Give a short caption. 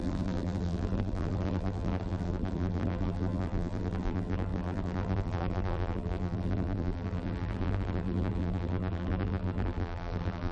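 Steady wind rushing over the microphone of a camera on a road bike riding fast downhill.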